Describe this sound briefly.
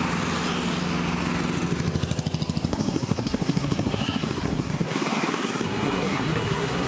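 Road traffic: motorcycles and scooters passing with their engines running.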